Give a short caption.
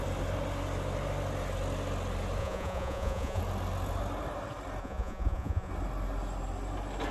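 Heavy diesel engines of an excavator and dump truck running steadily.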